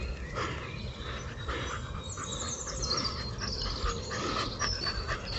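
A dog panting softly and steadily.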